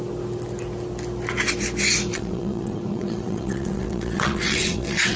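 Kitchen knife slicing raw salmon on a plastic cutting board: a few short, soft slicing strokes over a steady low hum.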